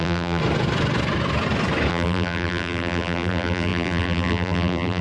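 GE diesel-electric locomotive engine running loud and steady, a deep rumble.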